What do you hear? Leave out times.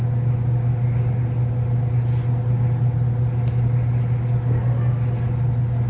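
A steady low hum throughout.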